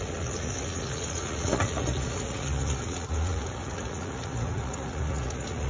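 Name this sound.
frying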